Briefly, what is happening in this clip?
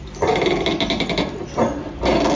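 Waiter's corkscrew being twisted into a wine bottle's cork.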